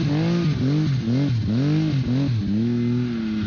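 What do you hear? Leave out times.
Two-stroke mountain snowmobile engine running under load in deep powder.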